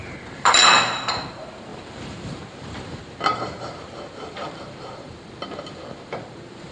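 Kitchen dishes being handled: one sharp, ringing clink about half a second in, then several lighter clinks and knocks as small bowls and a frying pan are picked up and moved.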